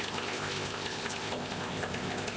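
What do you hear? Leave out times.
Battered green chillies (mirchi bajji) deep-frying in a large iron kadai of hot oil: a steady, dense sizzle with fine crackling, as a perforated skimmer stirs them through the oil.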